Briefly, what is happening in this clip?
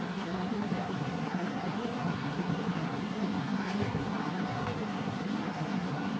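Steady machine hum from a running fan-type appliance, unchanging throughout.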